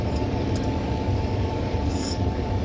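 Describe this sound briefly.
Steady hum of a laminar airflow cabinet's blower fan, a low rumble with a faint constant whine above it.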